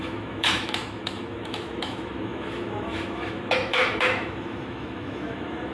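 Metal spoon clinking against a steel mesh strainer and steel plate while fried moong dal is knocked out onto tissue paper: three sharp clinks about half a second in and three more around three and a half seconds in, over a steady background noise.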